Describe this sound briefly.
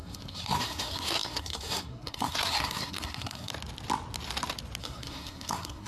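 A squirrel cracking and gnawing peanut shells and rummaging through in-shell peanuts in a plastic tray.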